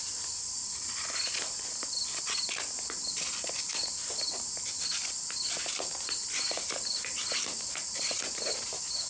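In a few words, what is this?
knife carving bark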